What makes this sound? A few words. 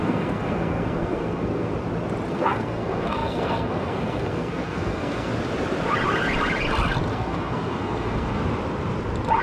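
wind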